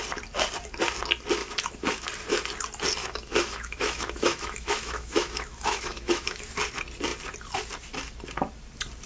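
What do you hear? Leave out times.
Close-miked biting and chewing of an Oreo ice cream sandwich, a dense run of small wet mouth clicks and smacks.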